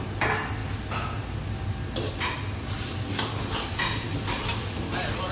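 Stir-frying in a wok: a metal ladle repeatedly scraping and knocking against the wok while food sizzles in hot oil, with a louder burst of sizzling about halfway through. A steady low hum runs underneath.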